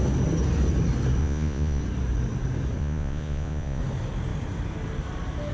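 Low rumble of passing street traffic, gradually fading.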